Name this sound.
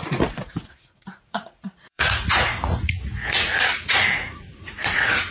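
cat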